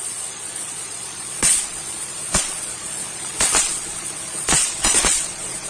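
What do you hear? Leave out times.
High-voltage sparks from a 250 kV voltage multiplier.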